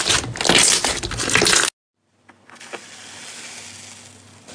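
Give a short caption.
Hands playing with slime, pressing and stretching it with small sticky clicks and pops.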